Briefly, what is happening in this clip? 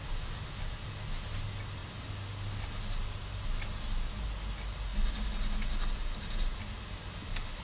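Felt whiteboard eraser rubbing over a whiteboard, wiping off marker lines in repeated short strokes.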